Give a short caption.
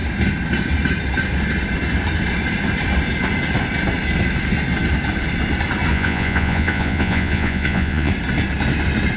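A freight train of open-top gondola wagons rolling past at steady speed: continuous wheel-on-rail noise with the clickety-clack of the wheels over the rail joints.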